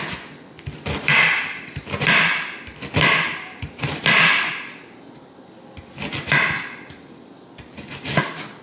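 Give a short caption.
Chef's knife chopping a yellow onion on a wooden cutting board, the blade knocking the board in separate strokes.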